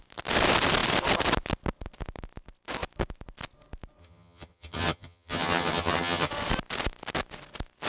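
Wind buffeting the camcorder's microphone in uneven gusts that die down around the middle and pick up again near the end.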